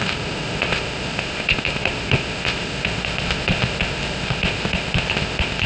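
Stylus tip tapping on a tablet's glass screen while handwriting, a quick irregular run of sharp little clicks, about four a second.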